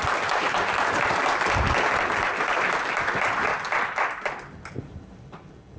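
Audience applauding at the end of a lecture, the clapping dying away about four and a half seconds in to a few last claps. There is a brief low thump near the end.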